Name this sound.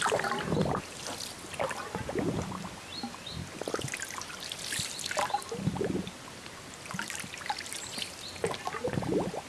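water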